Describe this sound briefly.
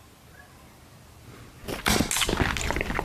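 Close-miked ASMR crunching and chewing of something gritty and crisp, a quick run of sharp crackling snaps.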